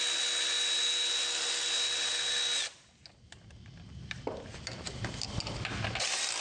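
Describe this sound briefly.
Milwaukee cordless ratchet running the alternator's mounting nuts off. A few clicks of the socket being fitted come first.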